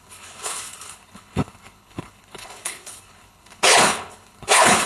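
AUG-style airsoft electric gun firing two single shots in semi-auto, a little under a second apart, each a sharp crack from the gearbox and BB. The owner calls the semi-auto action rough and puts it down to the switch from a 9.6 V NiMH to a 7.4 V battery.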